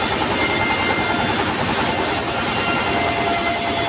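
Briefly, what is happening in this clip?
Diesel-driven sawmill resaw running and ripping planks, a loud continuous machine noise.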